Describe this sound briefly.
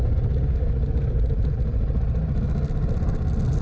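Suzuki DR650's single-cylinder four-stroke engine running steadily while riding a dirt track, heard close up from the bike, with a steady hiss of wind over it.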